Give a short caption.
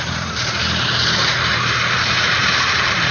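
Snails roasting on glowing wood embers, hissing softly with faint crackles.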